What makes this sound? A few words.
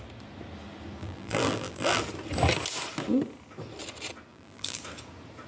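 hand tools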